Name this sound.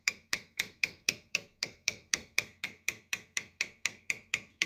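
hammer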